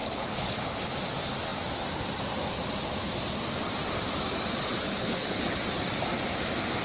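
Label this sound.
river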